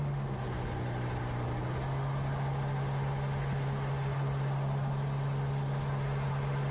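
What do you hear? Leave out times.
An aluminum river boat's motor running steadily at speed.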